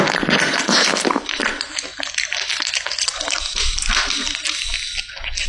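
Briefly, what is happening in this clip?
A kitten chewing and tearing raw chicken.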